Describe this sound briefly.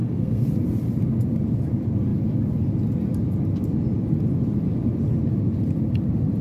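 Steady, deep cabin noise of an airliner in flight, heard inside the cabin at a window seat over the wing: jet engine and airflow sound with an even rumble throughout.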